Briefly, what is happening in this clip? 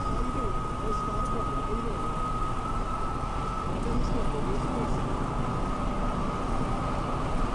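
Steady road and engine noise inside a vehicle cab at highway speed.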